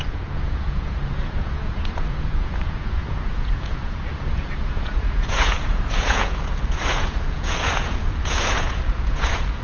Cuenca, Cuenca, España - #SoundwalkingCuenca 2015-11-27 Soundwalk crossing the Júcar River, Cuenca, Spain
A soundwalk through a park, crossing the Júcar river in Cuenca, Spain.
Luhd binaural microphones -> Sony PCM-D100